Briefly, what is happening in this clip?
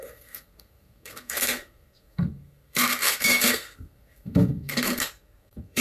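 Irregular clicks and clatters of food pieces and a utensil against a divided plate as sausage slices and garlic cloves are set on it.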